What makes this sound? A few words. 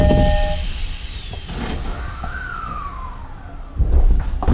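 train door chime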